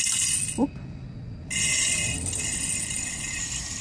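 Dry jasmine rice grains poured from a cup into the stainless steel hopper of a grain grinder attachment, a steady hiss of falling grains. It comes in two pours with a short break about a second in.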